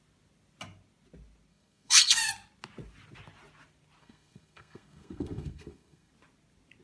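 A plush squeaky toy gives one short, falling squeak about two seconds in as a Chihuahua puppy goes at it. Light taps of paws sound around it, and a dull thump comes about five and a half seconds in.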